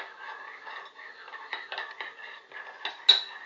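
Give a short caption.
A metal spoon stirring gelatin in a small glass bowl, clinking and scraping against the glass in quick, irregular taps.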